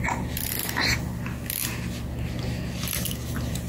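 A quiet room with a low steady hum and a few faint, brief clicks and rustles, about four, scattered through the moment.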